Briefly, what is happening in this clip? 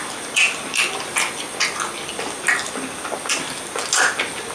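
Close-miked wet mouth sounds of eating pounded yam fufu with slimy ogbono-okra soup.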